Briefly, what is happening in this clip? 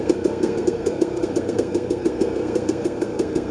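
KTM EXC 250 two-stroke dirt bike engine running continuously under throttle, heard from on board, with some rattling from the bike.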